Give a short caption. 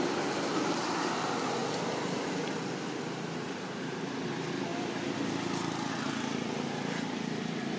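Steady noise of road traffic.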